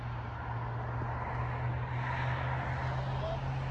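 Distant vehicle noise: a broad rushing sound that swells about two seconds in, over a steady low hum.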